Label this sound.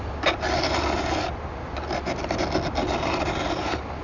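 file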